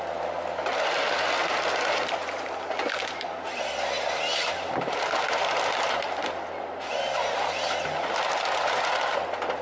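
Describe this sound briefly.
Forestry harvester at work.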